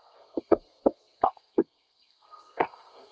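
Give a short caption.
A quick, uneven series of sharp knocks over a faint steady hum.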